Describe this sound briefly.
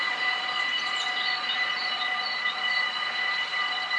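Dutch level-crossing warning bells ringing steadily, several bells sounding together at different pitches, as the half-barriers lower: the crossing is closing for an approaching train.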